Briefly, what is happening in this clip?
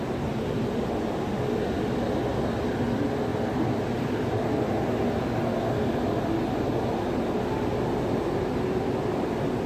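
Steady loud hum and rumble of a passenger train beside the platform, the Duranto Express's LHB coaches.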